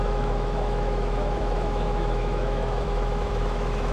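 The freshly rebuilt engine of a 1926 Seagrave fire engine idling steadily, with a steady high whine over the running.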